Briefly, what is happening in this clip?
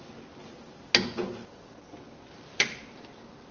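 A handful of faint, sharp clicks in near silence: a hex driver turning the screws that hold the spindle motor of a dental milling machine.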